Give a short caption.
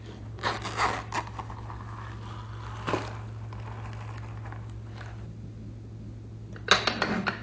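Small sprinkles rattling out of a plastic shaker container onto the toppings in a glass dish, in a few short pours. Later a few sharp clinks of a ceramic lidded pot being handled and its lid lifted off.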